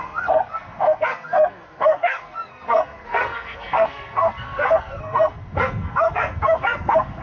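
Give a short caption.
Hunting dogs barking and yelping rapidly and without pause, several voices overlapping, as the pack works a wild boar hunt.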